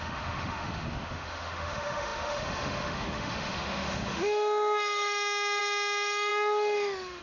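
WABCO AA2 two-bell air horn being blown on compressed air. For over four seconds there is only a loud rush of air with no tone, then the horn catches and sounds a steady chord, sagging and falling in pitch as it dies away near the end.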